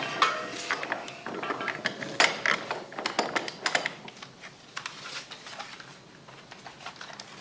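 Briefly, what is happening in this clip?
A padlock and metal bolt being worked at an old wooden door.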